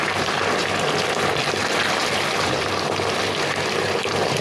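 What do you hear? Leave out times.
Chopped-tomato sauce sizzling and bubbling over low heat in a non-stick frying pan, with a wooden spoon stirring and scraping through it. Small scattered pops and ticks stand out over the steady sizzle.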